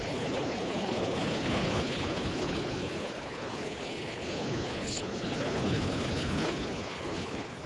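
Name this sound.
ocean surf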